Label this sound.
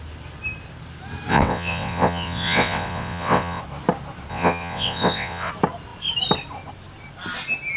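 cleaver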